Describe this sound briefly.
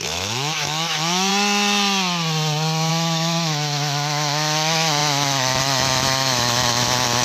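Stihl MS 382 two-stroke chainsaw cutting into the base of a teak trunk, its engine pitch rising and falling as the throttle is worked.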